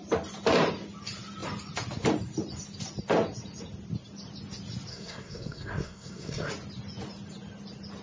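Solid wooden tabletop being shifted and seated on its carved wooden table frame: wood-on-wood knocks and light scraping, with a sharp knock just under a second in and another a little over three seconds in, over a steady faint hum.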